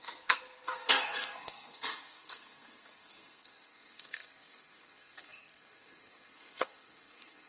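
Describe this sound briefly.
Snails boiling hard in coconut water in a steel wok.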